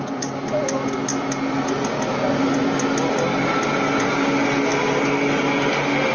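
Kitchen knife chopping cucumber on a plastic cutting board: irregular light taps, about two or three a second, over a steady background hum.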